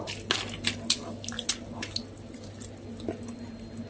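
Shredded cabbage being pressed down by hand into its own brine in a plastic bucket for sauerkraut: faint wet squelches and small crackles, a few scattered ones each second.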